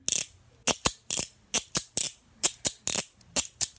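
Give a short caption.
Handcuff ratchet clicking as the cuff's swing arm is worked through the lock: an uneven run of sharp metallic clicks, about fifteen in all.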